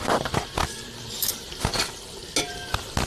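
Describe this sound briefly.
Cooking utensil clinking and scraping against a metal pot as chicken curry is stirred over a wood fire, in irregular knocks.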